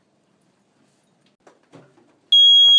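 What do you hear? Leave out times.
Homemade burglar alarm built from a smoke-detector circuit board and piezo horn, tripped by pulling out a paper strip. It sounds the high-pitched smoke-alarm beep in two groups of three.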